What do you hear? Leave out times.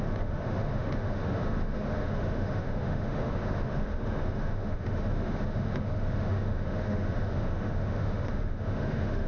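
Loud, steady noise inside an ASK 21 glider's cockpit during an aerotow takeoff: the glider's wheel rumbling over the grass strip and rushing airflow, with the tow plane's engine running ahead.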